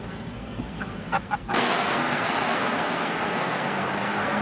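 Road-tunnel traffic noise: a loud, even rushing hiss over a low hum that starts abruptly about one and a half seconds in. Before it there is a low rumble with a few short, high clicks.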